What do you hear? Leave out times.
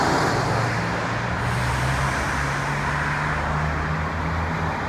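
Sydney Trains Waratah double-deck electric train pulling slowly into the platform.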